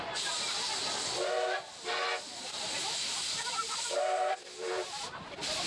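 Steam locomotive C12 66 running with a steady hiss of steam, broken twice by a pair of short, steady-pitched tones, all sped up to six times speed.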